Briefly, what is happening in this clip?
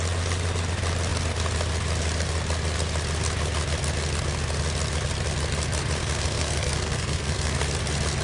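Rolls-Royce Griffon 58 V12 aero engine running steadily with its propeller turning, a deep, even drone.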